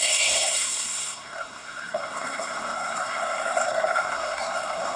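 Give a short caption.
Scuba diver breathing through a regulator underwater.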